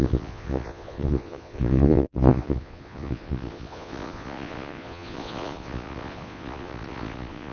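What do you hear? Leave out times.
Wind buffeting the microphone in irregular low gusts.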